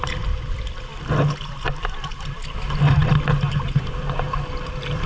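Water splashing and trickling around a small boat being paddled, with scattered knocks; the sharpest comes about one and a half seconds in and another near the end.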